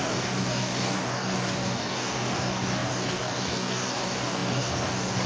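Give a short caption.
Heecon rockwool transporter running steadily as it pulls out spent rockwool substrate: a steady machine hum with several pitched tones over a broad hiss.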